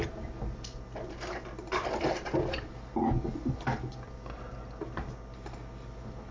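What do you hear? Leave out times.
Computer keyboard and mouse in use: scattered sharp clicks and short clattery runs of keystrokes, over a low steady hum.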